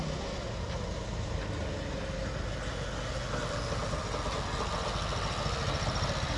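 Engine of a homemade three-wheeled all-terrain motorcycle running as the machine drives up, growing a little louder toward the end as it comes close, with the engine's firing pulses plain near the end.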